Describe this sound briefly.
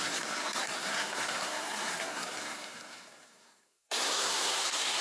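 Model railway train running on the layout's track.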